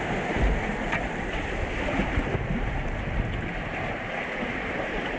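Rushing whitewater churning around a kayak's bow, a steady roar of moving water with a few low thumps against the microphone.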